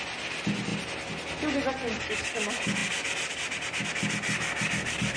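Sandpaper rubbed by hand over the bare wood of an old chair frame, a steady rasp that about two seconds in turns into quick, even back-and-forth strokes and stops near the end.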